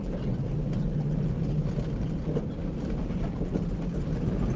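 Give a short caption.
Steady low drone of a bus's engine and tyres on the road, heard from inside the cabin while driving.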